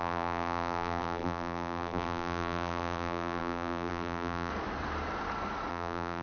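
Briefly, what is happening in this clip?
Distant jet engines of a taxiing Boeing 747 freighter.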